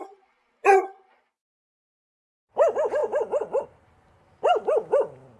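Dog barking: two sharp barks about a second apart, then a quick run of about seven yapping barks, and after a short pause three more.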